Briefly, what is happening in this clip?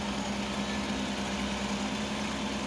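Diesel engine of a self-loading concrete mixer running steadily while the drum discharges concrete down its chute.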